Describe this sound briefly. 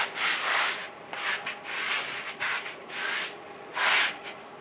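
Socked feet scuffing and scraping across a gritty, sandy concrete floor in irregular strokes.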